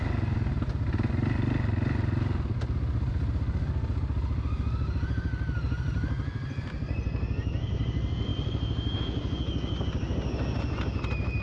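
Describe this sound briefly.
ATV engine running steadily while riding a trail.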